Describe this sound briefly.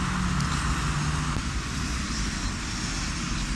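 Steady road-traffic noise from passing cars on a wet street.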